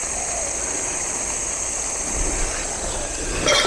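Steady high-pitched insect chirring, a forest insect chorus, with a short clatter of metal near the end.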